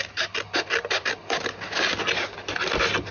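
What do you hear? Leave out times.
Small scissors cutting through folded cardstock, a long run of short snips at an uneven pace.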